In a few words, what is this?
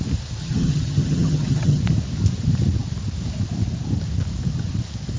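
wind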